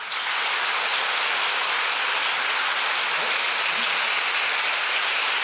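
Audience applauding: dense, even clapping that swells up within the first half second and then holds steady.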